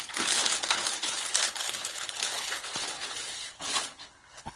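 Plastic bags crinkling and rustling as they are handled, busiest in the first two seconds or so and thinning out, with one last short rustle about four seconds in.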